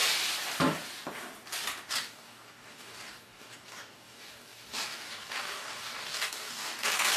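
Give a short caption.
Aluminium foil tape being handled, crinkled and rubbed flat with a cloth: irregular rustling and scraping.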